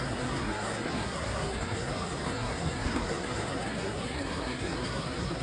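Fast-flowing flash-flood water rushing across the ground, a steady, even noise.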